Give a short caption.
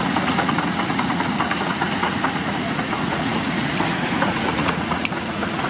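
Caterpillar 320D GC tracked excavator running on its diesel engine, with the steel tracks clanking and rattling as it travels.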